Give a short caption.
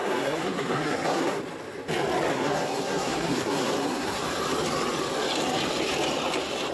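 A small electric tracked vehicle driving: its electric drive motors and gear transmission whine while its plastic Delrin tracks and sprockets clatter and grind over dirt and dry leaves.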